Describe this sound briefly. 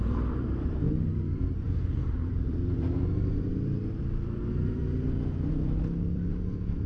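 Motorcycle engine heard from the rider's seat, its pitch repeatedly climbing under acceleration and dropping at gear changes, over steady wind and road noise.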